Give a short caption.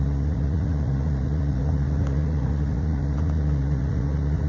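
Kowloon Motor Bus heard from on board: the engine and drivetrain run as the bus slows.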